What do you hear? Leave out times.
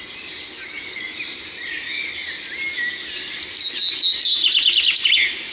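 Birdsong.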